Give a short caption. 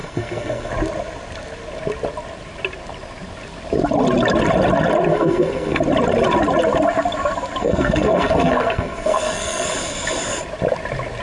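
Scuba diver's regulator breathing underwater: three long bubbling rushes of exhaled air, separated by short hissing inhales drawn through the regulator.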